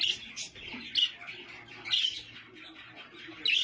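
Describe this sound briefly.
Budgerigars chirping.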